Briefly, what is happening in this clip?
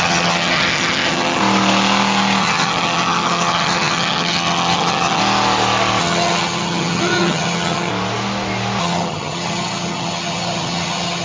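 Mud truck engine running hard as the truck churns through deep mud.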